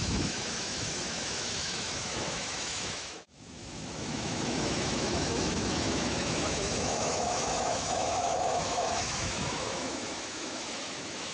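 High-pressure washer lance spraying water onto the car's paint and wheel, rinsing off the foam: a steady hissing jet that breaks off for a moment about three seconds in.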